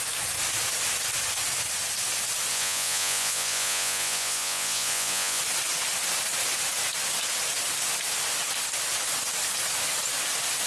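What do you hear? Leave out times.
Torrential rain hissing steadily as a heavy downpour.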